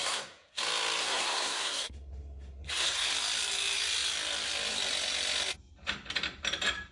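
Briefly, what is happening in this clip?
Cordless power tools, an electric ratchet and a drill/driver, spinning bolts loose in bursts.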